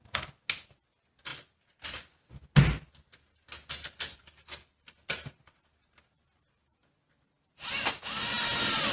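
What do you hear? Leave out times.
Stainless steel chimney pipe sections clinking and knocking as they are handled and fitted together.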